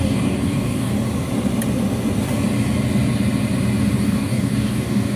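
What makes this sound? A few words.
furnace inducer fan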